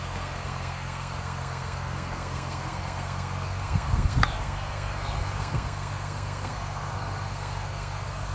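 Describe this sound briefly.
John Deere 5403 tractor's three-cylinder diesel engine running steadily as it pulls a side-delivery hay rake, heard from a little way off.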